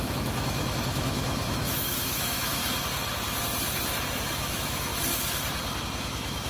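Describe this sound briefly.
Homemade bandsaw mill running steadily with its engine drone while the blade rips hard jowar (Siamese cassia) wood into thin battens. The high hiss of the cut comes and goes as each length is fed through.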